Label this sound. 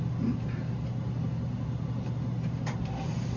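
electric motor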